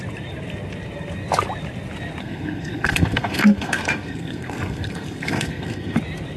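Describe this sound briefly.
Plastic bucket being handled at the edge of shallow water: scattered knocks and light water splashes.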